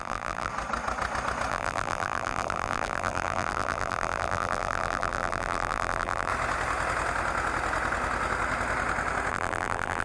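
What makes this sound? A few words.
tractor engine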